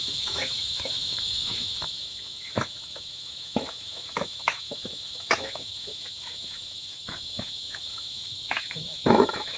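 A steady high-pitched drone of insects chirping in the field, with scattered sharp snaps and rustles of corn husks being torn off ears of corn by hand, one louder tear about two-thirds of the way through.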